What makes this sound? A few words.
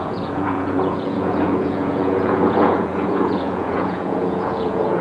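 engine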